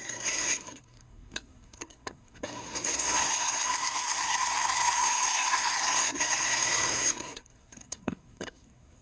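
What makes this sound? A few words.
drill press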